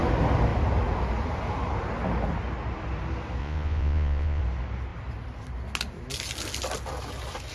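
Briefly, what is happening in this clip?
Water pouring and splashing into a 60-litre plastic drum onto chicken manure, mixing a batch of liquid fertilizer.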